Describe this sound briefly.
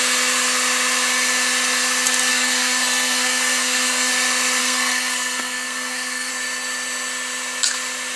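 Electric heat gun running on its high setting: a steady fan-motor hum with rushing air.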